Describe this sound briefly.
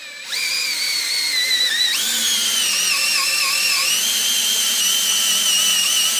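A 20-volt cordless drill runs continuously, cranking the screw of a snowmobile service lift to raise a heavy four-stroke sled.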